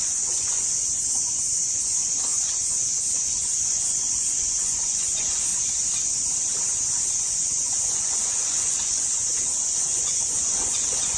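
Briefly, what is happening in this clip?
Steady, high-pitched chorus of insects in the forest.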